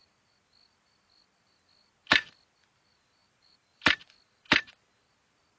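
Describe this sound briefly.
SIG Sauer P320 .177-calibre air pistol, a blowback model powered by a 12-gram CO2 cartridge, firing twelve single shots, each a sharp crack.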